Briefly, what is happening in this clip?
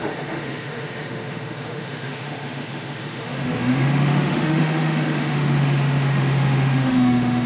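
Jeep Wrangler's 4.0-litre straight-six engine running at low revs as the Jeep crawls over boulders.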